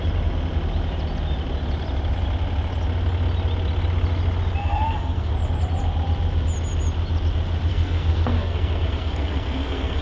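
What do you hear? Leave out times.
A heavy engine idling steadily: a deep continuous hum with a fine, even pulse, and small high chirps now and then.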